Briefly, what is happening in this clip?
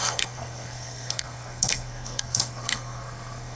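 Irregular clicks and taps of a computer keyboard and mouse, singly and in small clusters with short pauses, over a faint steady low hum.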